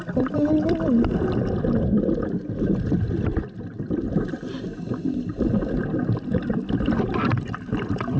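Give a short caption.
Underwater recording of a scuba diver's breathing.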